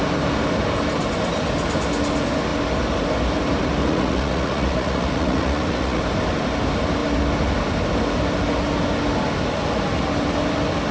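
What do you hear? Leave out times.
New York City subway car heard from inside while running.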